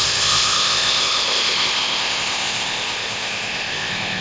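Jet airliner engine noise: a steady rush with a high turbine whine that slowly falls in pitch.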